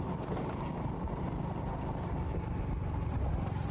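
Motorcycle engine running steadily while the bike is ridden along a road.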